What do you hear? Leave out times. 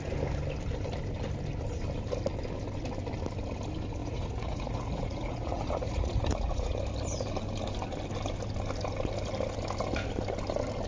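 Water running and trickling steadily through a hydroponic PVC pipe system.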